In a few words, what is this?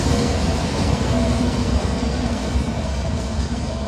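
freight train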